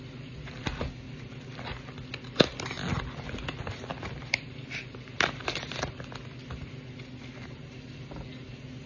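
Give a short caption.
Chef's knife cutting beef into cubes on a cutting board.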